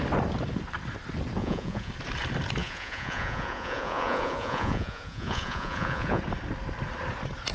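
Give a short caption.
Wind buffeting the microphone over the rumble of mountain bike tyres rolling fast on a dry dirt and gravel trail, with frequent clicks and knocks as the bike rattles over bumps.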